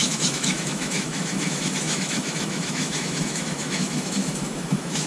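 A hand rubbing quickly back and forth over a card panel covered in gilding flakes, working the loose excess flakes off: soft scratchy strokes, several a second, strongest near the start and again near the end, fainter in between.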